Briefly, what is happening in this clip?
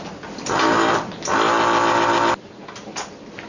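Plastic vacuum bag crinkling and the lid of a countertop vacuum sealer clicking.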